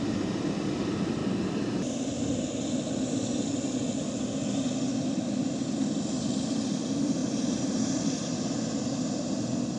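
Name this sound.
jet engine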